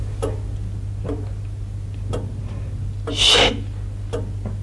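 A clock ticking softly about once a second in a quiet room, with one short, louder breathy huff from a person about three and a half seconds in.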